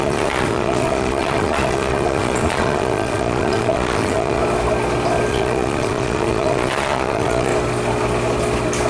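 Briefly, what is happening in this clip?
Aquarium filter and aeration running: steady bubbling and trickling water over a low electrical hum, with a few faint clicks.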